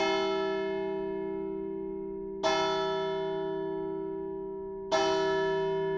Opatje selo, Miren, Slovenija - audio Church Bell On Sunday At 7am In Opatje Selo
The clock and wake-up call on Sundays at 7am from local church.
Recorded with ZOOM H5 and LOM Uši Pro, AB Stereo Mic Technique, 40cm apart.
9 February 2020, 06:59